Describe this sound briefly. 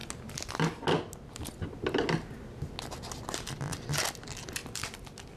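Wrapper of a Zenith hockey card pack crinkling and tearing as it is opened, in irregular bursts of crackling.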